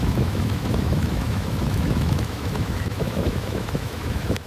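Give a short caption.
Heavy rain pouring down in a steady hiss with fine pattering drops, over a low rumble.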